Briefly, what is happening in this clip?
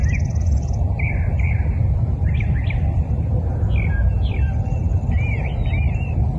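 Several songbirds chirping and singing in short phrases throughout, over a low steady rumble of outdoor noise.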